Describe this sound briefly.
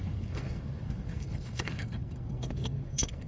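Metal clinking and clicking of bolts, nuts, washers and tools being handled.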